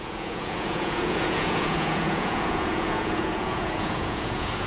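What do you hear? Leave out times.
Case IH Quadtrac four-track tractor pulling a disc chisel through corn stalks.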